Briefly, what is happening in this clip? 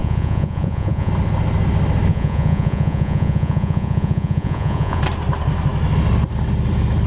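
Harley-Davidson Road King's V-twin engine running steadily on the move.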